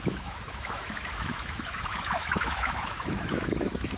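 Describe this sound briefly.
Canoe paddle strokes: the blade dipping and pulling through river water with splashing and dripping.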